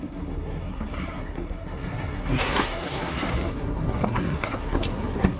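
Wind buffeting the microphone and water sloshing beside a small wooden boat, with a louder rush of noise about two and a half seconds in.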